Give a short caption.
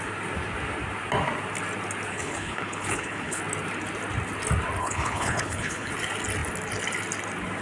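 A spoon scraping and clinking against a ceramic bowl as chopped mango is tipped into a stainless-steel blender jar, with a series of sharp knocks.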